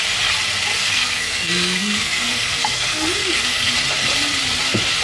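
Food sizzling and frying in a saucepan on a gas stove, stirred with a wooden spoon. A man sings softly under it.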